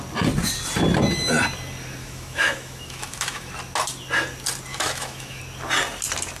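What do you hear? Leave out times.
A front wheel being handled on its hub.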